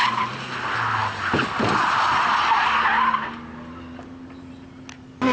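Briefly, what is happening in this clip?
A Toyota MR2 rally car sliding on wet tarmac, tyres skidding over its engine.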